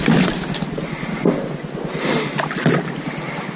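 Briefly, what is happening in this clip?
A paddle dipping and pulling through lake water beside a small boat.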